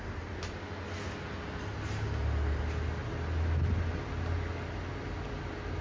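A steady low mechanical hum and rumble, like a small motor or fan running, swelling slightly around the middle with a brief louder rumble about four seconds in.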